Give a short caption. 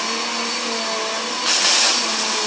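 Upright bagless vacuum cleaner running on carpet, its motor whine wavering in pitch as it is pushed back and forth.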